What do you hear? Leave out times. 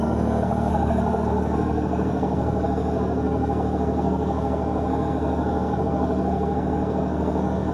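A commercial fishing boat's diesel engine running steadily under way, with water rushing along the hull.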